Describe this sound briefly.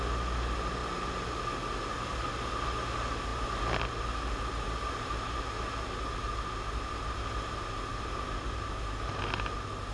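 Cessna 172's piston engine and propeller droning steadily in flight, heard inside the cockpit.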